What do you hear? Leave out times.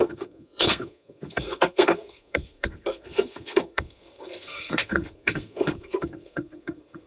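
Wooden drawer panels being handled and knocked together during assembly, with brad nailer shots driving brads into the drawer. Irregular clicks and knocks with a handful of sharper cracks, over a faint steady hum.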